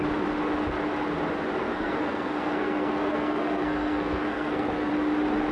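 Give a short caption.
Steady background hiss with a constant low hum running under it.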